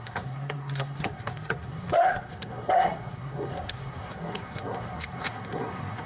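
Socket ratchet wrench clicking in quick, uneven runs as bolts on the thermostat housing of a 3.8 V6 are worked. A dog barks twice, loudly, about one and a half and two and a half seconds in, with fainter barks later.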